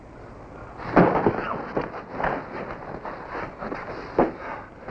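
A scuffle: a loud thump about a second in, then a run of knocks, scrapes and thuds from bodies and a wooden crutch struggling, with another sharp thump near the end.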